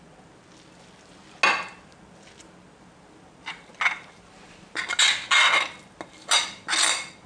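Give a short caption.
A metal spoon scraping and clinking against a ceramic plate and a glass baking dish while soft coconut barfi mixture is scraped off the plate.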